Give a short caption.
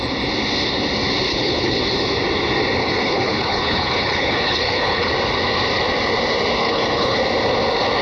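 Boeing 777F's GE90 turbofan engines at taxi power as the freighter taxis past: a steady jet whine over a broad rush of engine noise.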